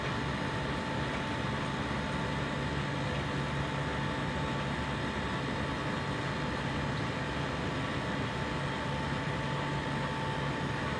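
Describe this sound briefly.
A compressor running steadily: a constant machine noise with a low hum and a thin high whine that never change.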